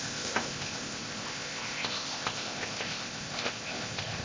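Beef slices, tomatoes and mushrooms sizzling in a hot non-stick pan: a steady frying hiss with a few sharp pops of spitting fat.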